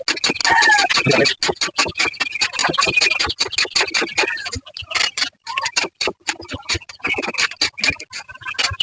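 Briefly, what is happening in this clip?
Metal spatula clicking and scraping against a wok while stir-frying noodles, a dense irregular run of small clicks.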